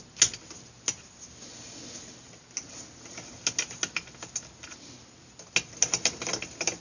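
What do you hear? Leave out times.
Irregular sharp clicks and clinks of small metal bolts being handled and set into the top of a motorcycle engine's cylinders.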